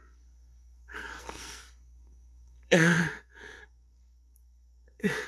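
A man crying: a long shaky breath about half a second in, then a loud sob about two and a half seconds in, the loudest sound here, followed by a short gasp, and another sob near the end.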